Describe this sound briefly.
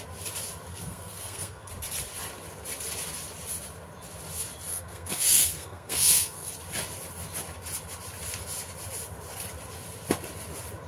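Paper rustling and crinkling as sheets are folded by hand, in irregular swishes and creases.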